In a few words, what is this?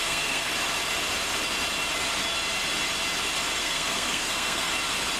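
crane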